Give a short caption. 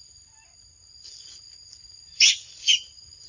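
Forest ambience: a steady high-pitched drone of insects, broken by a few sharp, loud high squeaks.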